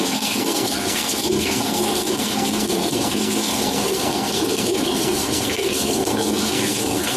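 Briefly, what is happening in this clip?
Bathroom tap running steadily into a sink.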